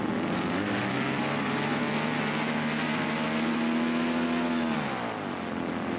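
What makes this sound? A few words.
paramotor engine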